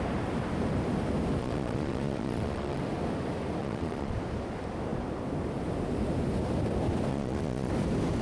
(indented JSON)
{
  "title": "金崙海灘, Taitung County, Taiwan - At the beach",
  "date": "2018-03-15 17:12:00",
  "description": "At the beach, Sound of the waves\nZoom H2n MS+XY",
  "latitude": "22.53",
  "longitude": "120.97",
  "timezone": "Asia/Taipei"
}